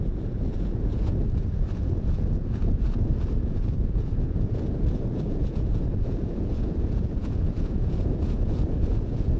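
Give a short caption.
Gale-force wind of about 40 knots buffeting the microphone in a loud, steady low rumble, over the noise of storm waves breaking on the lake shore.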